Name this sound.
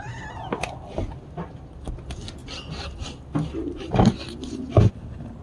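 cat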